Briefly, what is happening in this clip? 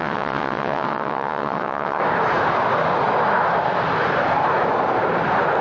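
Boeing 737-800's CFM56 jet engines running as the airliner rolls out after landing, a steady jet noise that swells slightly mid-way.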